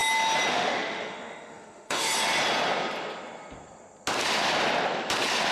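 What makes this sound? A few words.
pistol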